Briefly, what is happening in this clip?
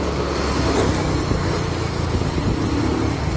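Engine of a moving vehicle running steadily while travelling along a street, a constant low rumble with road and wind noise over it.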